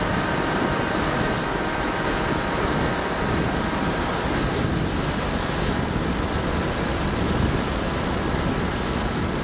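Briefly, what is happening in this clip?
Onboard sound of a radio-controlled motor glider in flight.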